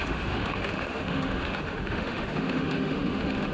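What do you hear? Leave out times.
Orbea Rallon mountain bike riding along a dirt track: steady rolling noise of the tyres and the bike's rattle, with an occasional sharp click.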